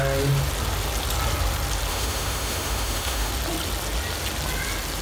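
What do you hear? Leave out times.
Beef and okra frying in a steel wok over a gas burner: a steady sizzle.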